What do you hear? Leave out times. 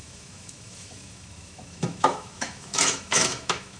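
A few light clicks and knocks from hairstyling tools being handled.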